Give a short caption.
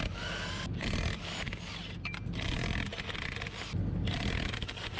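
DeWalt 20V cordless impact wrench hammering lug nuts loose on a dually truck's rear wheel. It comes in a dozen or so short bursts with brief pauses between, over a steady low hum.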